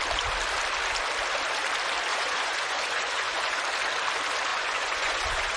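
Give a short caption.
Small stream splashing over rocks in a little cascade.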